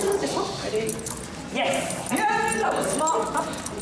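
A dog barking and yipping a few times in the second half, excited during tug play with a leash toy.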